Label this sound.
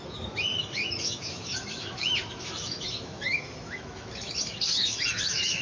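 bird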